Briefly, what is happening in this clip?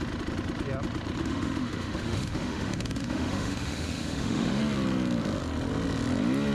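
KTM two-stroke dirt bike engine running at idle, just after it has started.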